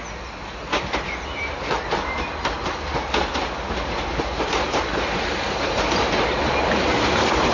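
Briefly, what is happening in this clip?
Greater Anglia Class 755 Stadler FLIRT bi-mode train approaching, passing beneath and running away on an unelectrified line.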